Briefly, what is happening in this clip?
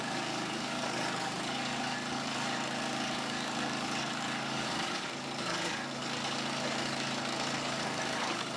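Small gas engine of a 25-ton hydraulic log splitter running steadily, its note stepping down and back up several times.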